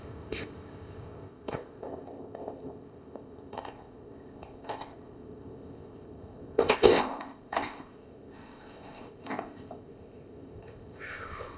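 Metal tools and parts clinking and knocking against a Yamaha F300 outboard's lower unit gear case during teardown, with a loud metallic clank about six and a half seconds in and another about a second later.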